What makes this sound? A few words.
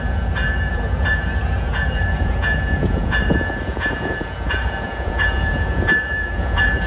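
passenger train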